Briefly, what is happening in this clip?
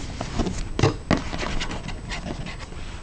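Hands handling a cardboard phone box with the phone in its tray: rustling and light knocks.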